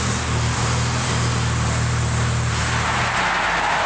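Jaguar XKR-S's supercharged 5.0-litre V8 idling with a steady low note through its quad exhausts. About three and a half seconds in, the low engine tone fades and a broader hiss-like noise takes over.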